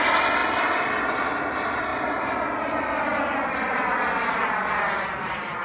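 JetCat P250-Pro-S model jet turbine running at power in a large RC jet, a steady jet roar whose pitch drifts up slightly and then slowly falls, easing off a little toward the end.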